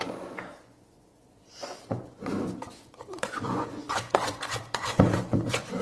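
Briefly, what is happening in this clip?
A dough scraper scraping and knocking against a mixing bowl as risen bread dough is worked out of it.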